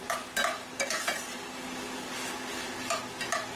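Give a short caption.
Ground Italian sausage sizzling in a stainless steel pan as it browns, stirred with a metal slotted spoon. About a dozen sharp clinks and scrapes of the spoon against the pan are scattered through it.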